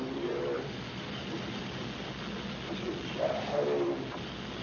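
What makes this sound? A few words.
voice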